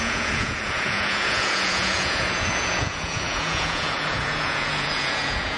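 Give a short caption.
Il-76TD-90VD's PS-90A turbofan engines running on the ground: a loud, steady rushing noise with a faint high whine slowly falling in pitch.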